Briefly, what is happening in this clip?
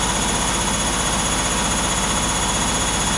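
Arçelik 5900E front-loading washing machine (Bauknecht-built) spinning up with a single wet bath towel as its only load.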